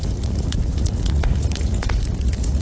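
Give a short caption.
Crackling fire: a steady low rumble with irregular sharp pops, about ten of them.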